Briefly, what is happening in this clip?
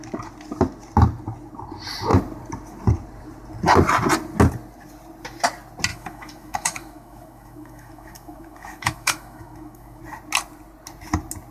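Plastic case of a Dyson DC35 vacuum battery pack being pried open with a thin metal pick and screwdriver: irregular clicks, taps and scrapes of metal on hard plastic, with a few louder snaps and a short creak as the tightly clipped case resists.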